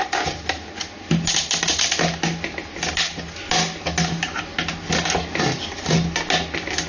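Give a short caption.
A flat screwdriver prying the plastic bezel off a Fiat 128 instrument cluster housing: irregular clicks and small knocks of the blade and the plastic.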